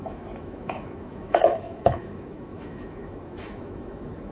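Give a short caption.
A few short, sharp clicks and knocks of plastic mixing cups being handled and set down on the table.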